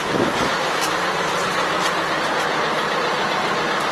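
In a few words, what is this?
tractor engine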